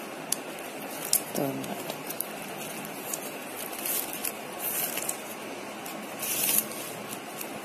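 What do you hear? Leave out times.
Stiff plastic basket-weaving wire being threaded and pulled through a weave: scattered short rustles and clicks of the strands over a steady hiss.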